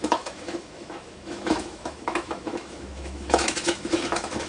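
Loose paper scraps rustling and clicking as they are sorted by hand in a box of leftover paper, with a busier burst of shuffling about three and a half seconds in.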